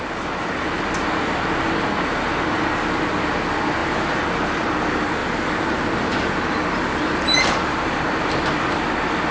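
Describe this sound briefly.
PCC electric streetcar pulling out of the station.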